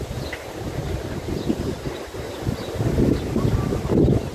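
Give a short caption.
Wind gusting over the microphone.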